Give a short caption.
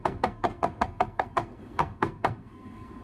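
A pot of soup boiling on a stove, a steady background with a faint steady tone.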